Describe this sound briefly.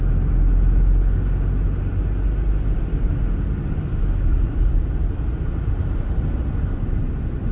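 A car driving along a road: steady low engine and tyre rumble.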